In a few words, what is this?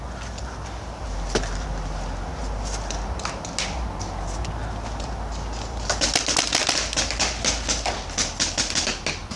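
paintball marker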